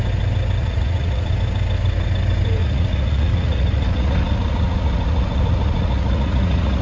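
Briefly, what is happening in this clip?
A 1969 Ford Capri 1600 XL's four-cylinder engine ticking over at a steady idle, a low, even hum.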